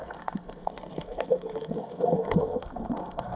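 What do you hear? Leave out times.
Muffled moving water and gurgling, with scattered small clicks.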